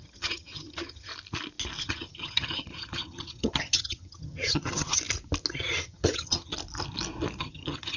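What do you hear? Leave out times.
Close-miked chewing and biting of spicy braised abalone and rice.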